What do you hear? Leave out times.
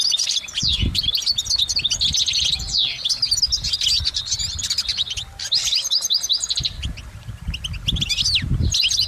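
European goldfinch singing: long phrases of fast, high twittering broken by a few short pauses. A few dull low thumps sound underneath.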